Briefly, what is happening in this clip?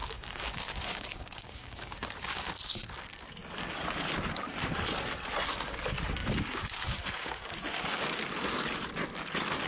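Water splashing and lapping against a model sailboat's hull, with rough wind noise and scattered sharp knocks and crackles as the sail and rig are handled.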